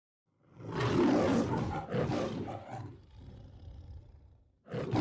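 Lion roar of the Metro-Goldwyn-Mayer logo intro: a long roar starting about half a second in and trailing off more quietly, then a second roar beginning near the end.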